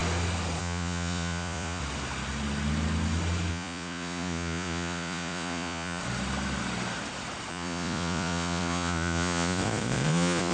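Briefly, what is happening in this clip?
Land Rover Discovery Td5's five-cylinder turbodiesel revving up and falling back again and again as it drives through deep mud.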